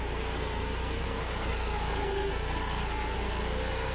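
Massey Ferguson 9500 tractor's diesel engine running steadily under load while it pulls a three-bottom mouldboard plough deep through the soil. A steady whine that wavers slightly in pitch runs over the engine's low drone.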